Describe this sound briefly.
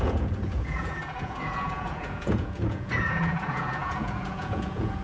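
Log flume boat moving along its water channel: a steady low rumble.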